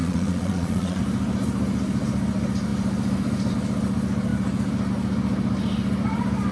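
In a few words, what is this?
frying oil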